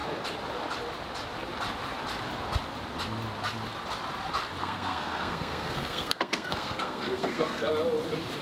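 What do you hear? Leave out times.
Steady rushing noise of wind on the microphone while walking.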